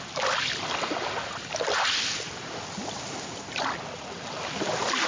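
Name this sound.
ocean waves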